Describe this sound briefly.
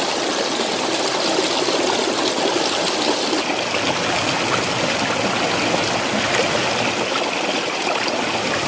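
Shallow mountain stream running over rocks: a steady rush and trickle of water.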